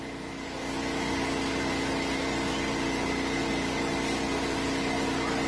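A steady machine hum made of several held tones, growing a little louder about half a second in and then holding level.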